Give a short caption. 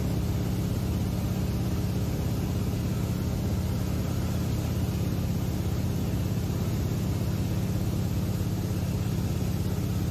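Steady engine and propeller drone of a small high-wing seaplane in cruise, heard inside the cabin, with a constant low hum.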